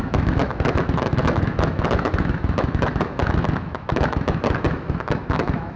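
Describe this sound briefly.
Fireworks display.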